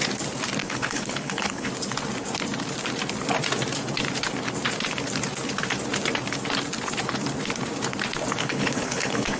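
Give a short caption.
Wood fire in a fireplace crackling, with frequent irregular pops and snaps over a soft steady rush of flame.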